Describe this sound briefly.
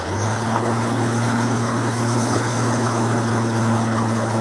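Steady road noise of a bass boat being towed on its trailer, heard from the boat's deck, with a low, even hum.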